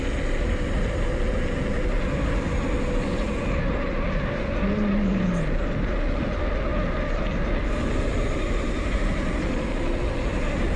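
Steady rush of wind on the microphone and tyre noise from a mountain bike being ridden.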